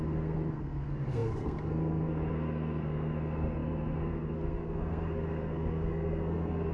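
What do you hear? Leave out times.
Mercedes CL 600 V12, tuned by RENNtech, idling steadily through its exhaust.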